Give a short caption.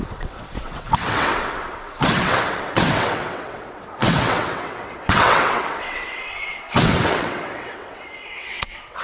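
Hunting dogs baying in the distance.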